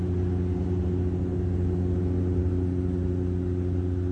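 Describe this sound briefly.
Passenger plane's engines droning steadily, heard inside the cabin during the climb after takeoff.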